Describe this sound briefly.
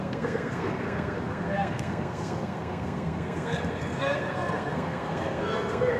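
Indistinct voices calling out and chattering across a gymnasium, with a few short knocks.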